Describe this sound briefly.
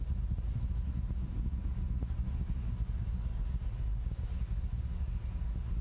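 Deep, steady rumble of a Falcon 9 rocket's first-stage engines during ascent.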